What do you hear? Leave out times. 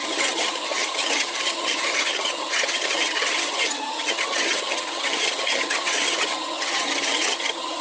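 JCB tracked excavator at work: its engine and hydraulics give a steady whine that dips briefly a few times under load, while the bucket scrapes down the cut slope and loose soil and stones clatter in frequent sharp knocks.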